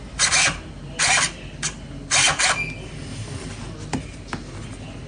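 Steering servo of a 3D-printed RC Land Rover scale model turning the front wheels under app control. It makes four short whirring bursts within about three seconds, then goes quiet apart from a couple of faint clicks.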